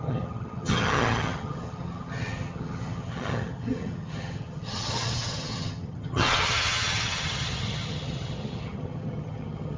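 A person breathing out hard several times, in loud rushes of breath. The longest and loudest comes about six seconds in and fades away over a couple of seconds.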